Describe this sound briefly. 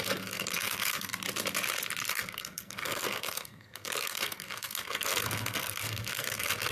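Crinkly plastic lollipop packet being handled and crinkled by hand while it is opened: a dense, continuous run of crackles.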